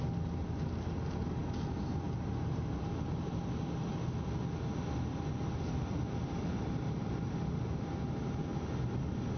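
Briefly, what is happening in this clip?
Cabin drone of a Bombardier Dash 8 Q400's turboprop engines and propellers on landing approach with the gear down: a steady, loud, deep rumble with a constant propeller hum that doesn't change.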